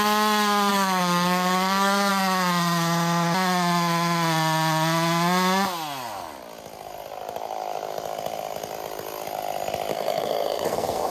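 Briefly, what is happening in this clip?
Stihl 044 two-stroke chainsaw at full throttle cutting through the trunk, its pitch sagging and recovering under load, with the throttle let off and opened again several times.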